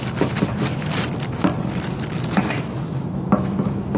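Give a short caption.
Hair dye being stirred in a plastic bowl with a tint brush.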